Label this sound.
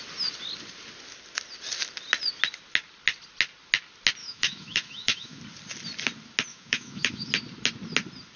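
hatchet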